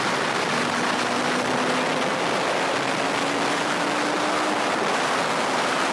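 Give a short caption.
Heavy wind rush over the microphone in the open cockpit of a Radical SR3 race car at speed. The engine's note lies faintly underneath, rising and falling with the throttle.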